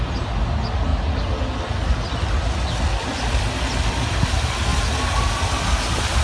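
Fountain jets in a large reflecting pool starting up, their water hiss and splash rising from about three seconds in, over a low, uneven rumble that is the loudest sound.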